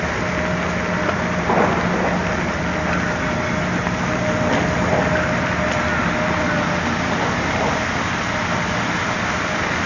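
Steady rain falling, with a constant low hum underneath.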